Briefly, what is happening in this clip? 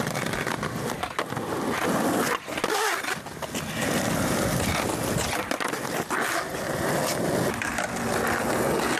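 Skateboard wheels rolling over rough stamped concrete, broken by repeated sharp clacks and slaps of the board's deck and tail hitting the ground as tricks are tried.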